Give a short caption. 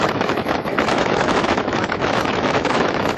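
Steady rush of wind buffeting the microphone while riding in the open back of a truck moving at road speed.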